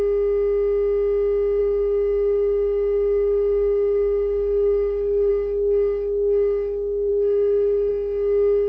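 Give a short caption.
Steady radio feedback tone from the boombox and microphone, held at one mid pitch with faint overtones.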